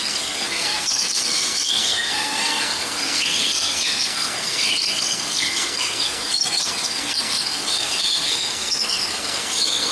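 Natural soundscape of many birds chirping and calling over a steady, high-pitched insect drone.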